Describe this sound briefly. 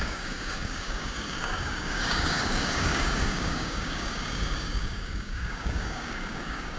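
Ocean surf breaking and washing up a sandy beach in a steady rush that swells and eases, with wind buffeting the microphone.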